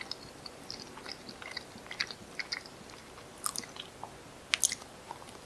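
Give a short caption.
Close-miked chewing of soft, naturally fermented rice cakes (janggiji-tteok) filled with sweet red bean paste: wet, sticky mouth sounds with sharp clicks scattered all through.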